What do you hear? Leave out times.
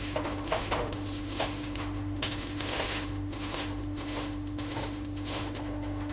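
A pastry brush rubbing oil over parchment paper on a metal baking tray: repeated short, scratchy strokes in uneven runs, with the paper rustling under the brush.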